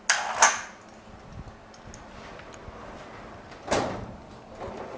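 Two sharp clicks of metal hardware about half a second in and a duller knock about three and a half seconds in, as the overhead hoist's snap hook and quick link are handled with the winch motor off.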